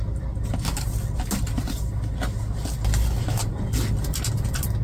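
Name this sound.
plastic bag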